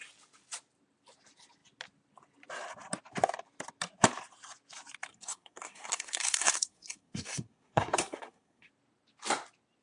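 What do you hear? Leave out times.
Plastic shrink-wrap being torn and crinkled off a sealed box of trading cards, with the cardboard box handled: irregular tearing and crackling noises broken by sharp clicks and short pauses.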